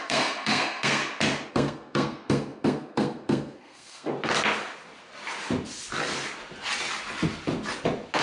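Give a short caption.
Hammer knocking a block against the edge of click-together waterproof vinyl floor planks to drive the joints tight: a few scattered knocks.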